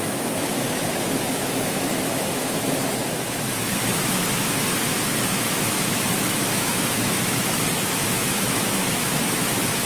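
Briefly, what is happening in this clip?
Steady rushing of a waterfall and forest stream.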